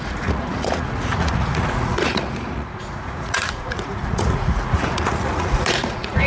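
Softball bat hitting ground balls: a handful of sharp knocks a second or more apart, the loudest about two and three seconds in.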